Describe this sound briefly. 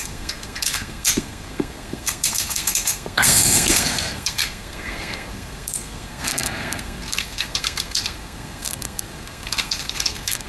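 Typing on a computer keyboard.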